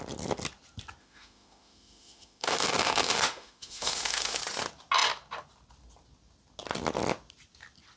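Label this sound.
playing cards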